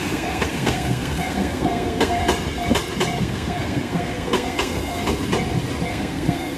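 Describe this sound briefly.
Electric trains on a multi-track line.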